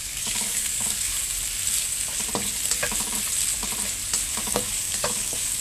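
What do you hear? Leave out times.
Minced garlic, shallots and ginger frying in oil in a nonstick wok.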